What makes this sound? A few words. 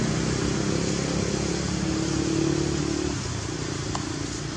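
vehicle engine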